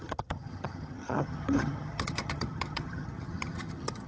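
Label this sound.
scraping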